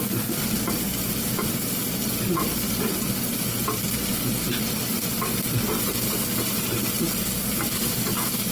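Sliced onions and garlic sizzling in basil olive oil in a frying pan, with a spatula scraping and tapping the pan as they are stirred, a scrape every second or less.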